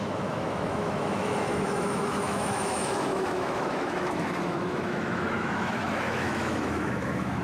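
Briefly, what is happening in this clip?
A vehicle passing with a steady rumble.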